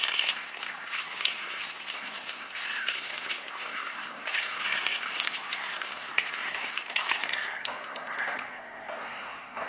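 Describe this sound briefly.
Water gushing from an open outdoor tap and splashing onto cupped hands and a tiled basin as a man washes his hands and face. The splash rises and falls as his hands move in and out of the stream, with a few brief lulls.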